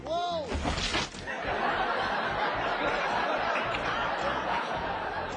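A crowd of wedding guests reacting with cries and laughter as a tiered wedding cake falls to the floor: a few rising-and-falling voice glides at first, then a dense, steady clamor that fades near the end.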